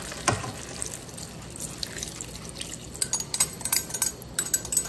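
Cornstarch slurry poured in a thin stream from a glass measuring cup into a pan of simmering stir-fry vegetables, liquid trickling and dripping into the hot pan. A single short knock about half a second in, and scattered small ticks and pops in the second half.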